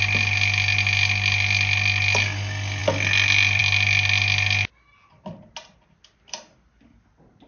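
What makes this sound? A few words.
laminating machine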